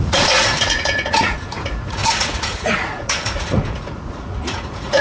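Chain-link fence gate rattling and clanking under a person climbing over it, in several separate bursts of metallic jangling with brief ringing.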